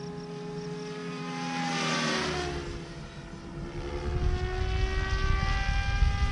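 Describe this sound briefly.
SAB Kraken 580 electric RC helicopter in flight.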